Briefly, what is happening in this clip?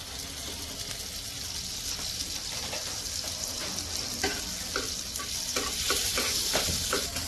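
Butter sizzling and frying on a hot nonstick tawa as bread slices toast in it, with a few taps of handling and the spatula.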